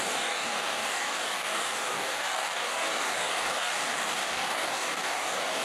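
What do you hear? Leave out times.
An International Harvester Axial-Flow combine harvesting corn while unloading through its auger into a grain cart, with an IH tractor running alongside: a steady, dense noise of diesel engines, threshing and grain flow.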